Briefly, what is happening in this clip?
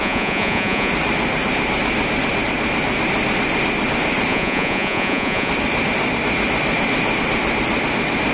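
Woven-label loom running at speed, a steady machine noise with a constant high whine on top.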